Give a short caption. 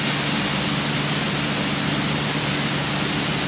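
Steady hiss of a light aircraft's cockpit intercom audio, with a faint, even low hum of the engine underneath.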